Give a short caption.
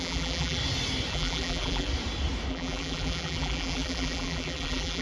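Slow-moving locomotive set pushed by a ChME3T diesel shunter: heavy steel wheels rumbling and clacking over rail joints and points, with a faint high wheel squeal coming and going, over the low running of the diesel engine.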